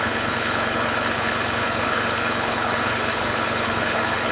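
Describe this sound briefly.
A TRAUB TNX65 turn-mill center cuts a metal shaft: a steady machining noise, a constant whine over a wash of noise. It starts and stops abruptly.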